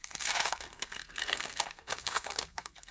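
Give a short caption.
Foil wrapper of a hockey trading-card pack crinkling and tearing as it is ripped open and pulled off the cards by hand, in several loud rustling spells.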